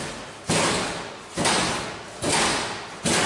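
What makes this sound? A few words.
lockers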